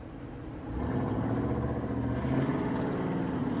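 A motor vehicle engine running close by. It swells about a second in and then holds a loud, steady, deep note.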